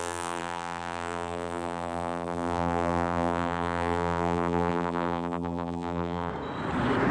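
A bunch of racing road cyclists passing close by: a steady hiss of tyres and rushing air that swells in the middle and again near the end.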